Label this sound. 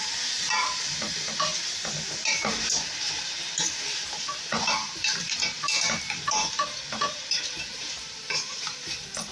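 frying food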